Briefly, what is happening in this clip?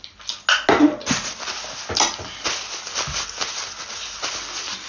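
Table-side eating sounds: a fork clinking and scraping on a plate, chewing, and things being picked up and set down. There are scattered sharp knocks and clicks.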